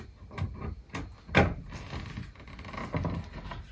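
A few light knocks and taps, the loudest about one and a half seconds in, as a wooden sign is held and shifted against a wood-panelled wall.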